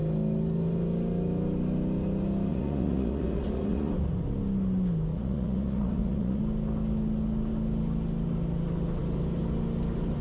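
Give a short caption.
Car engine heard from inside the cabin while driving at speed, its drone holding mostly steady with road noise underneath.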